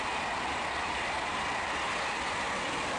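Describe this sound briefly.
Ouigo TGV Duplex double-deck high-speed train approaching and passing at speed.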